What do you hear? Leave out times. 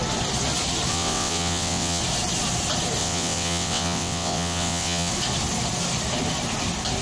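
Egg sizzling in hot oil in a carbon-steel wok over a high gas burner, a steady frying hiss over a low burner rumble. A steel spatula clinks against the wok a few times.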